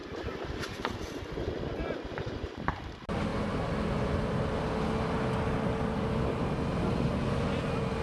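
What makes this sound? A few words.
fire engine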